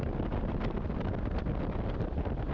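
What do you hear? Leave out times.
Wind buffeting the microphone over the steady rumble of a moving express train heard from on board, with scattered short clicks and rattles from the running gear and coach.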